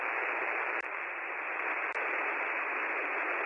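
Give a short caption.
Steady hiss of band noise from a ham radio receiver on an empty single-sideband channel in the 40-metre band.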